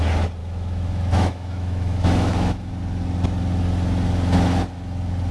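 Cessna 150's four-cylinder Continental O-200 engine and propeller running steadily, heard inside the cockpit. The deepest rumble eases about half a second in and comes back near the end, and there are three short bursts of hiss.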